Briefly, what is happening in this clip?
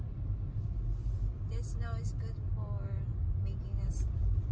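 Moving car heard from inside its cabin: a steady low rumble of engine and tyres on the road.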